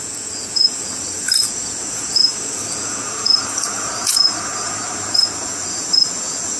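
Crickets chirping in a steady rhythm, about one chirp a second, over a continuous high insect trill. Two short crisp snaps cut through, about one and a half seconds in and a louder one about four seconds in, as a raw okra pod is bitten into.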